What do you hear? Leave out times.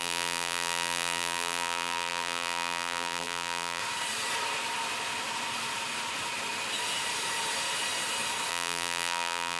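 Sawmill vertical band saw running and ripping a log lengthwise: a steady high hiss with a whining tone.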